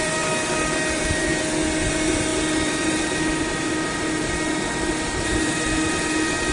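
Automatic centerless grinding line running: a steady machine drone with several constant whining tones over an even hiss.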